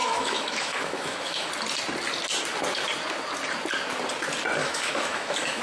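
Scattered light clicks and clinks of people eating at a table: fingers and utensils against plates, irregular, with a few sharper clinks now and then.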